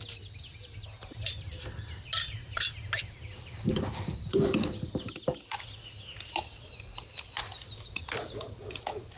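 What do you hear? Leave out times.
Metal spoons clinking and scraping against a glass bowl and a stainless steel bowl as mustard and sour cream are spooned out.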